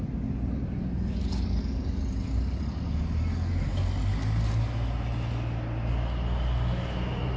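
Low, steady engine rumble of a motor vehicle running nearby, swelling a little partway through.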